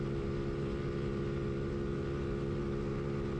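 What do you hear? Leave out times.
Honda C70's small single-cylinder four-stroke engine running under way, its pitch climbing slowly as the bike gathers speed.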